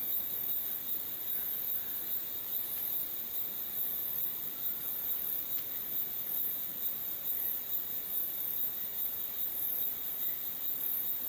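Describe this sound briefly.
Rainforest insect chorus.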